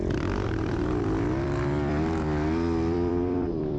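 Dirt bike engine running under throttle, its pitch wavering and climbing through the middle, then dropping off near the end as the throttle eases.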